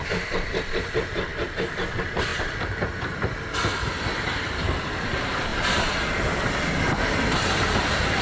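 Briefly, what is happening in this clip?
Terrier-class 0-6-0 steam tank locomotive running slowly into a station with its carriages.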